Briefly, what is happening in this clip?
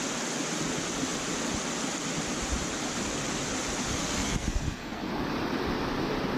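Small rocky woodland creek rushing down a cascade over mossy stones.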